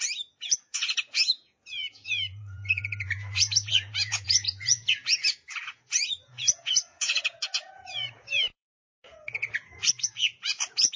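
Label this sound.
shrike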